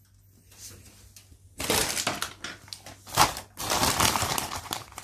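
Paper and papier-mâché pulp being handled: a run of crunchy crumpling and rustling starting about one and a half seconds in, with one sharper crack near the middle.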